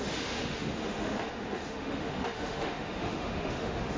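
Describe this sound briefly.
R46 subway train pulling into the station and slowing.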